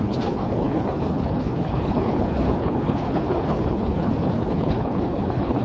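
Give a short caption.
Wind rushing over the microphone and road rumble from a Milan Mk4 velomobile rolling at about 45 km/h on a rough road surface, with a few brief knocks from bumps.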